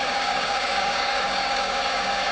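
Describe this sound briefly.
Detroit Diesel 6-71 two-stroke inline-six diesel running steadily at an even speed, with a steady whine over its rumble.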